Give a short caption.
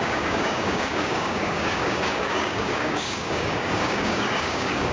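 Freight cars rolling past close by on a curve: steady wheel-on-rail noise with clicks from the rail joints and a few short, high wheel squeals from the curve.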